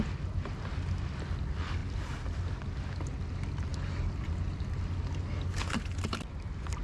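Wind buffeting the camera microphone as a steady low rumble, with a few light handling clicks and one sharp click about five and a half seconds in.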